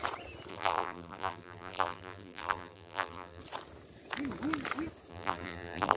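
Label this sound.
footsteps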